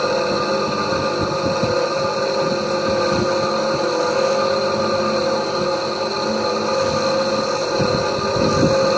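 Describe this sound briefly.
Electric lapidary polishing machine running steadily with a hum and whine while the inside of a shell pendant is polished in a holder cup on its spindle.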